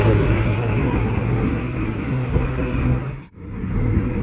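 Diesel engine of a Scania intercity coach running steadily as the coach pulls away, over road traffic noise. The sound cuts out abruptly for a moment about three and a half seconds in, then steady road traffic noise follows.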